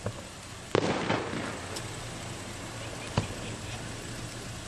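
Aerial fireworks going off: a few small pops, then a sudden loud burst about half a second in that trails into crackling, and a single sharp bang about two-thirds of the way through.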